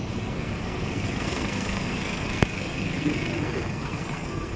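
Steady outdoor town background: a low hum of distant traffic under a faint even hiss, with one short click a little past halfway.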